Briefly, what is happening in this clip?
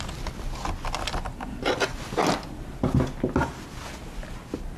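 Handling noises as a cotton baby sleeper is moved about and rearranged on a tabletop: soft rustling and scratching with scattered clicks and knocks.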